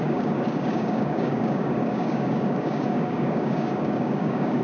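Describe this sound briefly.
Steady cabin noise inside an Airbus KC-30A tanker in cruise: an even rush of airflow and engine noise with a faint steady hum under it.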